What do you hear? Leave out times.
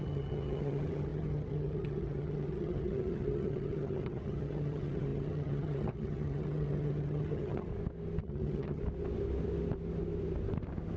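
Steady drone of a Short Skyvan's twin turboprop engines mixed with wind rushing past the open rear ramp door.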